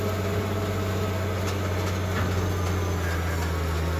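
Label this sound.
excavator engine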